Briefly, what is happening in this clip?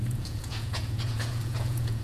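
Hands mixing shredded radish and chopped radish greens in a bamboo basket: soft, irregular rustling and light clicks of the vegetables against the woven basket, over a steady low hum.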